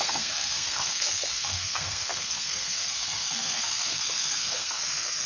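Sweet potato fries deep-frying in a pan of hot oil: a steady sizzle with scattered small crackles. The fries are nearly done.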